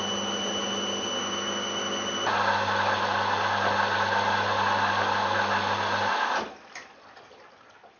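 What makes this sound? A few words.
washing machine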